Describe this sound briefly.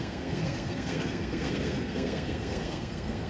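Freight train of boxcars and gondolas rolling past at close range.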